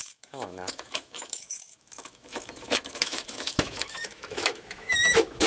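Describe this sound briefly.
A bunch of car keys jangling and clicking against the trunk lock of a 1977 Pontiac Bonneville as the trunk is unlocked and opened.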